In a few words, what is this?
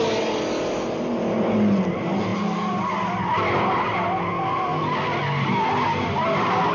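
race car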